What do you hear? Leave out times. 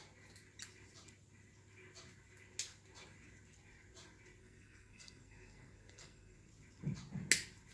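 Diagonal side cutters snipping and handling a thin purple plastic tube: scattered sharp clicks and snaps.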